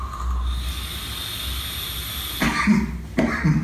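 A man coughing, about four short harsh coughs in the second half, after a dry hit from a vape dripper whose cotton burnt on one side.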